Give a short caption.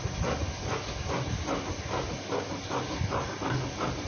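Scissors cutting through folded cotton Ankara wax-print fabric.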